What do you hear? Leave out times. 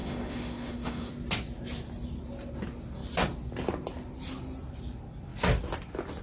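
Mortar flung from a mason's trowel slapping onto a concrete-block wall.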